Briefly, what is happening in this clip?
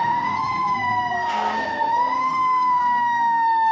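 Fire engine sirens wailing.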